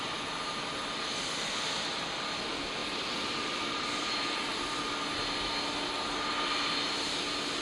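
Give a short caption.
Jet engines of a taxiing Boeing 787-9 running at low taxi power: a steady rushing whine with a couple of held tones.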